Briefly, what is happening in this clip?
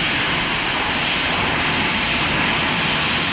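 Boeing 737-300's CFM56-3 jet engines running steadily while the airliner taxis on the runway.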